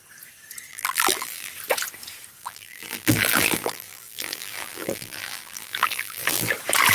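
Water sloshing and splashing in the bottom of a wooden boat as fish are handled in it, in irregular short splashes. There are a few small ones about a second in, a bigger one about three seconds in and the loudest near the end.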